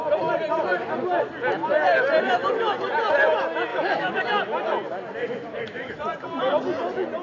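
Many voices shouting and calling at once, players and onlookers at a rugby match as a tackle goes in and a ruck forms, loudest in the middle.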